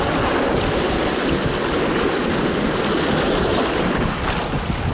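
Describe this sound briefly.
Wind buffeting the microphone over the rush of fast-flowing canal water splashing against a rocky bank.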